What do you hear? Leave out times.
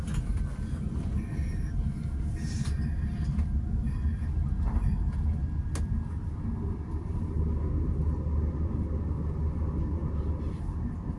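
Running noise inside an Alstom Coradia Lirex X61 electric multiple unit travelling at speed.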